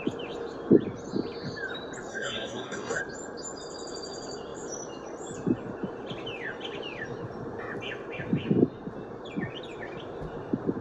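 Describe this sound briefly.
House finches chirping and twittering, with short calls throughout over a steady background hiss.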